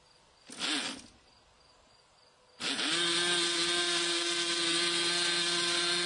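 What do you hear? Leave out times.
Piped and ported Thunder Tiger GP42 glow two-stroke model-airplane engine turning a 9x7 propeller.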